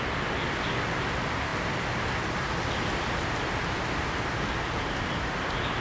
慈湖, Jinning Township - Birds singing
Birds singing, Forest and Wind
Zoom H2n MS+XY